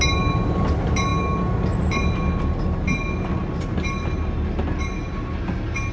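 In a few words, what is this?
locomotive bell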